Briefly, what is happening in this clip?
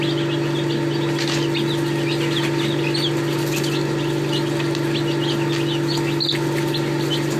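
Day-old Red Ranger chicks peeping constantly in many short, high cheeps, over a steady low hum.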